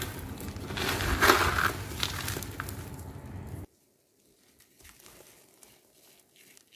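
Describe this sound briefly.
Dry sand-cement chunks crushed and crumbled between fingers into a basin, a dense crunching and crackling with powder pouring down.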